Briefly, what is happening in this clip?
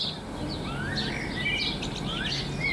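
Small garden birds singing and chirping.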